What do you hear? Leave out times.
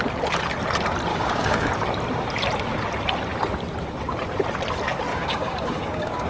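Seawater lapping and sloshing in a rock crevice along a rocky shoreline, with a steady wash of many small splashes, trickles and crackles.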